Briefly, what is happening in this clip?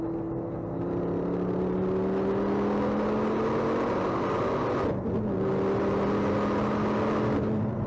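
A Ford Focus ST track car's engine heard loud from inside the cabin while being driven hard on a circuit. The engine note climbs under throttle and drops back sharply several times, as at upshifts. In two quieter, lower-pitched stretches it eases off, as when slowing for corners.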